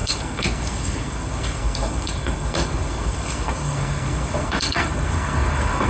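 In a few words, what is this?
floodlight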